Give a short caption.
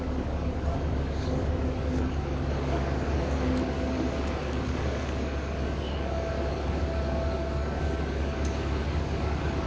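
Bus engine and road noise heard from inside the moving bus: a steady low rumble with a faint held whine.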